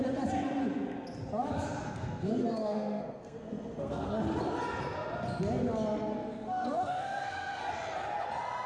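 A basketball bouncing on a hardwood gym floor during play, echoing in a large hall, with voices of players and onlookers calling out throughout.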